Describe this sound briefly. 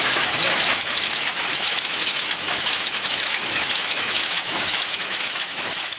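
Taisho-era Toyoda Y-type power looms weaving: a loud, dense, continuous clatter of shuttles being thrown and reeds beating up the weft.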